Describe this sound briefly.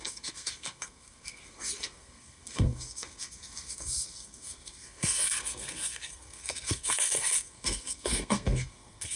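Hands handling thin plastic screen-protector film and its backing sheets.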